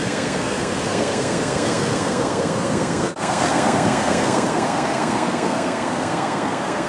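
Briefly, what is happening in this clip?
Sea surf breaking and washing up on a sandy beach, a steady rushing wash that swells and eases, dropping out for an instant a few times.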